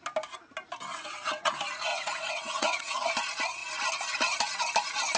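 Egg and milk being beaten in an aluminium saucepan with a metal utensil: rapid clicking and scraping of metal against the pan, starting about a second in and going on steadily.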